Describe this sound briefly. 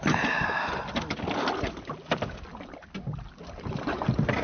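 Sea water slapping and sloshing against the hull of a small boat rocking in the swell, with scattered knocks.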